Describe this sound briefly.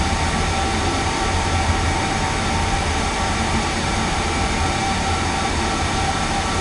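Handheld hair dryer blowing steadily, held close to the microphone: an even rush of air with a constant motor whine.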